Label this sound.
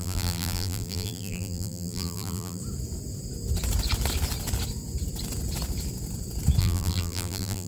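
bird wings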